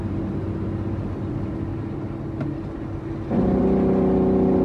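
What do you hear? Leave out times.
International 9300 truck's diesel engine running steadily.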